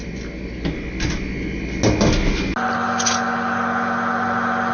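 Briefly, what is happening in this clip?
Steel putty knife clicking and scraping against glazier points as they are pushed into a wooden window frame: a few sharp clicks and knocks.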